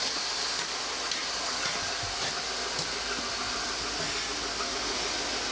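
Chevy Avalanche's V8 idling steadily, with a few light clicks over it.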